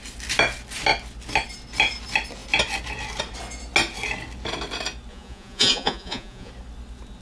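A large kitchen knife sawing down through a toasted sandwich: a run of crisp crunches of the toast under the blade, two or three a second, for about four seconds. Then, after a short pause, one sharp clack of the knife against a plate.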